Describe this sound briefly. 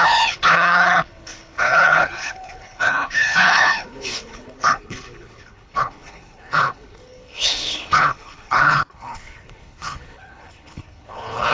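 Brown Chinese geese honking.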